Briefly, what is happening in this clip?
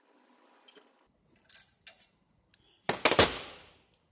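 Metal clicking and clinking as a clamp-type coil spring compressor is worked on a Holden VT Commodore's standard coil spring held in a bench vise.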